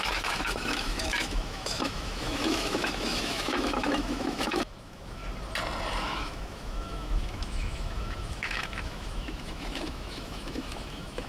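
Thin dry sticks and split firewood clattering and knocking as they are fed into a clay wood-fired stove, with many sharp clicks for about five seconds. After a sudden break, a matchstick is struck and flares, followed by a few light knocks.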